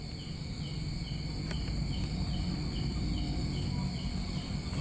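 Night insects chirping: a steady high trill with a short chirp repeating about twice a second. Under it are low rustling and crackling as dry grass is pulled up by hand, with a sharp click about 1.5 s in.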